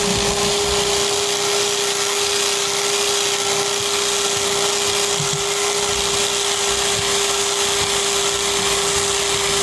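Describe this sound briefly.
BiAx electric power scraper running with a steady hum, its reciprocating blade cutting into the cast iron way of a boring mill saddle. This is step scraping, taking metal down in stages to bring the saddle ways coplanar.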